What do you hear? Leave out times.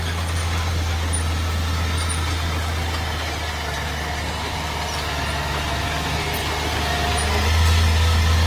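Small bulldozer's diesel engine running under load while pushing sand.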